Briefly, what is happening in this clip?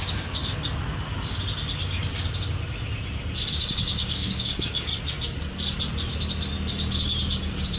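Outdoor ambience: high, buzzy trilling calls in repeated bursts over a steady low rumble.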